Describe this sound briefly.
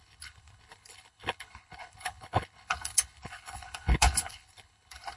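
Plastic keycaps being popped off a Commodore 64C keyboard: scattered light clicks and taps.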